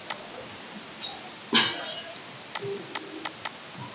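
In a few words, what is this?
stylus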